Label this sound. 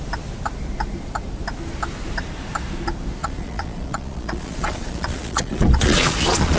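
ticking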